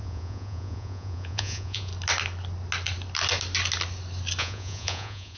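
Clear plastic gift bag crinkling in a string of sharp crackles as it is handled and twisted shut with a twist tie, from about one and a half seconds in until shortly before the end. A low steady hum sits underneath.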